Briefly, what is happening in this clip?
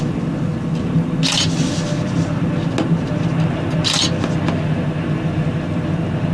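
Steady low rumble and hum of a Panoramic Mont Blanc gondola cabin running along its rope at full speed, heard from inside the cabin.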